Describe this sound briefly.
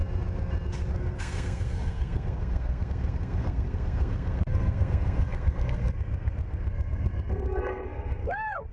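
Amtrak P42DC diesel-electric passenger locomotive approaching and drawing alongside at the head of its train, its GE V16 diesel engine giving a heavy, steady rumble.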